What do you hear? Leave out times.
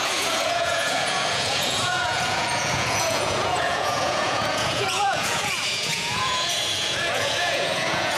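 Basketball game sound on a hardwood gym court: a basketball bouncing, several short high sneaker squeaks, and players' and onlookers' voices calling out, echoing in the large hall.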